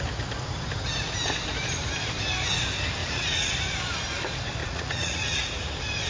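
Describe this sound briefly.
Birds chirping over a steady low background rumble.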